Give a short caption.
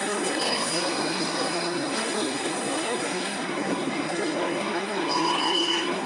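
Cabin noise inside a Volvo B9TL double-decker bus under way: steady diesel engine and road noise, with scattered short high-pitched squeaks and rattles from the cabin.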